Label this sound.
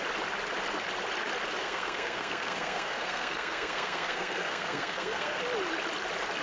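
stream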